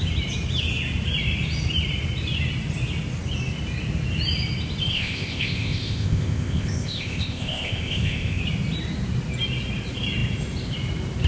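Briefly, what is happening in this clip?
Outdoor ambience: many small birds chirping over a steady low hum.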